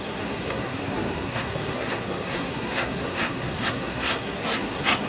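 Threaded muzzle device being spun off an AR-15 pistol barrel by hand, its fine threads giving a faint, soft rasp that repeats about two or three times a second, starting a second or so in.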